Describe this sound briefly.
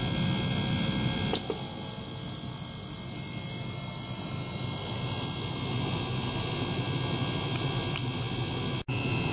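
Ultrasonic cleaning bath running: a steady buzzing hiss with several constant tones. The sound changes abruptly a few times.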